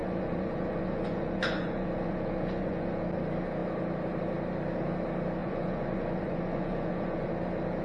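Giddings & Lewis model 25 horizontal boring mill running with a steady hum, with a light click about one and a half seconds in.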